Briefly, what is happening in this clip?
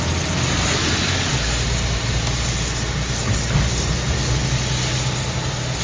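Engine drone and road noise from inside a moving vehicle, steady throughout.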